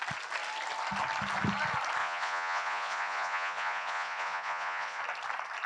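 Audience applauding steadily for several seconds, dying away near the end.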